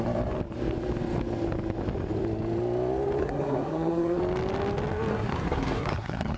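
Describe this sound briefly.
Kawasaki Ninja H2R's supercharged inline-four engine heard from onboard the bike, its pitch rising and falling again and again as it accelerates out of corners and slows for the next.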